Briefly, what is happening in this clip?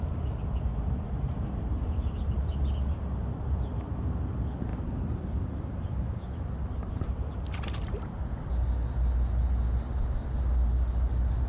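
Open-air riverside ambience.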